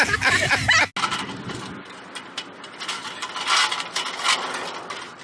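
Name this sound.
ladder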